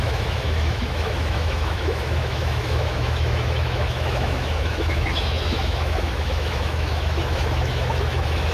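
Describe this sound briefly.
Shallow creek trickling and burbling over rocks in a steady wash of water noise, with a steady low rumble underneath.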